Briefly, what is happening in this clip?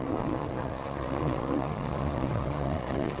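Dirt bike engine revving up and down repeatedly under changing throttle while riding off-road.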